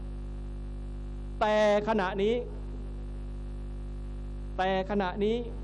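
Steady electrical mains hum, a low buzz with a stack of overtones, running under a man's amplified speech, which breaks off for about two seconds midway.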